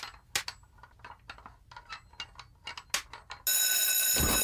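A few faint scattered clicks and taps, then about three and a half seconds in a bank's electric alarm bell starts ringing, steady and loud.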